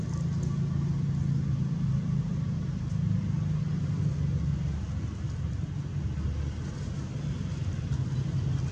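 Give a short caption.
A steady low rumble like a motor vehicle's engine running, constant throughout with no breaks.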